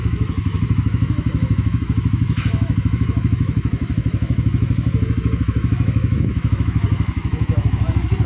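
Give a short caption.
Bajaj Pulsar N160 motorcycle's single-cylinder engine idling steadily.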